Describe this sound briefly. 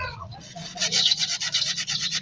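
Dry, gritty clumps being crushed and crumbled by hand in a steel bowl.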